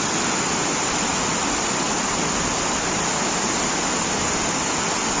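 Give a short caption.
A rain-swollen, muddy mountain stream rushing over rocks, making a steady, loud rush of water that does not let up.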